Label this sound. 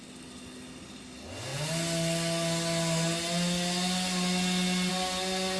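chainsaw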